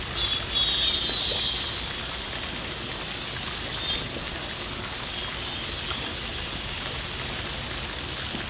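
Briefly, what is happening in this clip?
Insects buzzing high and thin.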